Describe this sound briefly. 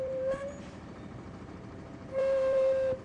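Inside a 1999 NovaBus RTS transit bus: its Cummins ISC diesel engine drones steadily while under way.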